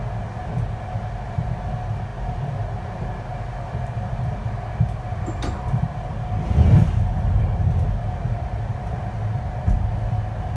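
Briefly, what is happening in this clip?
Express passenger train running at speed, heard from inside a coach.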